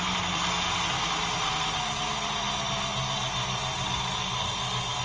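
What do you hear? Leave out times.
Portable personal bottle blender running a last blending cycle on a fruit smoothie.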